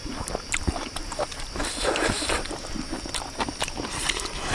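Close-up mukbang eating sounds: chewing and lip-smacking of smoked pork and rice, made up of many short, irregular clicks and smacks, with light rustling as hands work the food on banana leaves. A steady high hiss sits underneath throughout.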